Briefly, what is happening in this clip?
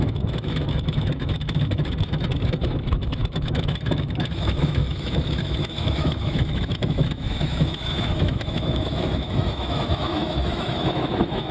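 A bobsled running down an ice track: the runners rumble and hiss over the ice, and wind rushes past the helmet-mounted microphone. The noise is loud and steady while the sled slows from high speed.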